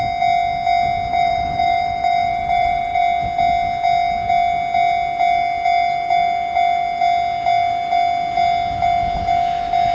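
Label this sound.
level crossing alarm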